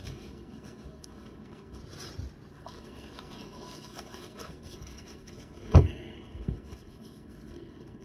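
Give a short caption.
Paper rustling and crinkling as hands work around a bench vise.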